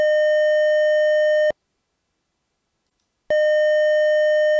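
A 609 Hz fixed-frequency sine tone from the PicoScope function generator, played loud with overtones above it. It sounds twice for about two seconds each, with a gap of about two seconds between. It is played as a stand-in for the suspected differential whine heard in the cabin.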